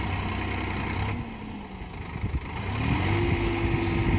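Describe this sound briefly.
Sonalika DI 745 III Sikandar tractor's diesel engine pulling a loaded trolley out of a soft field.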